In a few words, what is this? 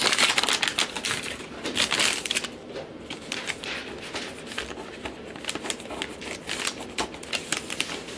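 paper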